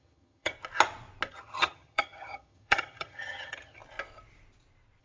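Metal spoon clinking and scraping against a steel bowl while scooping chocolate mousse: a run of sharp, ringing clinks, stopping a little after four seconds in.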